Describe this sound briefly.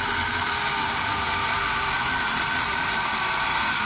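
Corded electric chainsaw running and cutting through a pine trunk, a steady motor whine with the chain chewing through the wood.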